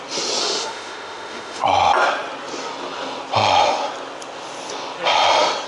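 A man breathing hard against the burn of extremely spicy food: hissing in-breaths, then three loud voiced 'hah' gasps out, about every second and a half to two seconds.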